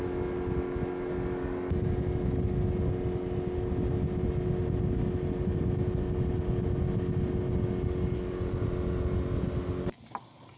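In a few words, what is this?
boat motor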